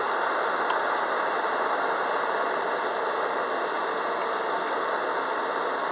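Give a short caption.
Steady rushing noise of an automatic car wash heard from inside the car, with a few faint ticks.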